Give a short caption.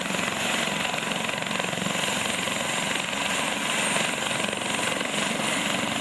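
Helicopter running on the ground: a loud, steady rush of turbine and rotor noise.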